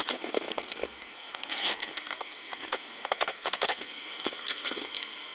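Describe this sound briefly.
Craftsman cordless impact driver driving screws into a gate latch in short bursts.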